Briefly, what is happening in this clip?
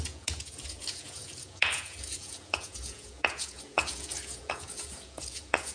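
Stone pestle (ulekan) crushing and grinding chilies and garlic in a stone mortar (cobek): irregular knocks of stone on stone, with scraping and grinding between them.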